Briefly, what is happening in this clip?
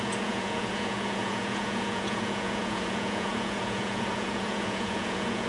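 Steady machine hum with hiss, like a small fan running.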